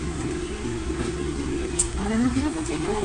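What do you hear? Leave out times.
Electric fan running with a steady hum through a small room, broken by a few short murmurs of a woman's voice.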